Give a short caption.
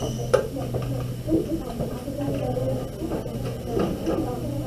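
Low, indistinct chatter of several people talking among themselves, with a few light knocks.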